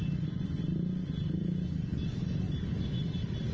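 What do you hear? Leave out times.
Motorcycle engines running together in a steady rumble, as a group of bikes rides through the street.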